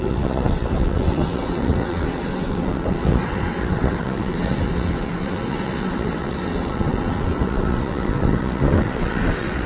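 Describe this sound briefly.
Airbus A320 airliner taxiing, its twin jet engines running at low taxi power with a steady rumble that holds throughout.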